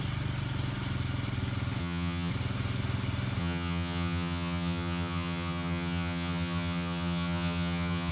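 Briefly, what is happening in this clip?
Ford tractor engine running steadily under load, driving a Hesston 1000-series disc mower that is cutting standing hay.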